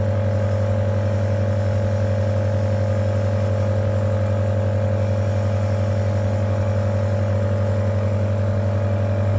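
Omron NE-C28 compressor nebulizer running with a steady, loud hum, a little louder for its last two seconds, then switched off and cutting out abruptly at the very end. The medicine cup is nearly dry, so the mist comes out only now and then.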